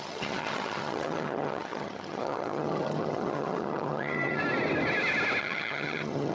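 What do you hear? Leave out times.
Tropical thunderstorm: heavy rain with rumbling thunder swells.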